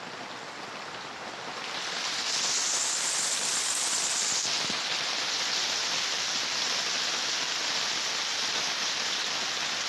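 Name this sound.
rain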